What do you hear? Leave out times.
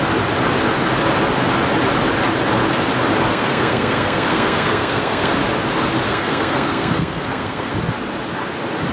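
Typhoon storm of strong wind and heavy wind-driven rain.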